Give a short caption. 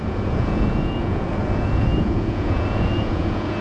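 Rocket of a MICLIC mine-clearing line charge rushing away after launch.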